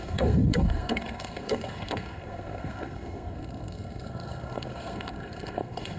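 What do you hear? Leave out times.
Scattered clicks, knocks and rattles of gear handling as the player moves into cover against a wooden barricade.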